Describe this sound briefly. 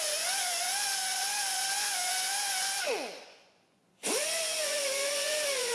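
Die grinder with a Roloc disc whining as it cleans up a mounting boss on a BMW M52 engine block, its pitch sagging and wandering under load.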